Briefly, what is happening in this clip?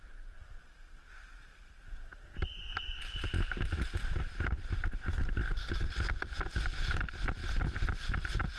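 Footsteps on a concrete floor and gear clattering as players move quickly, with rumble and rubbing noise on a GoPro Hero 3 worn by one of them.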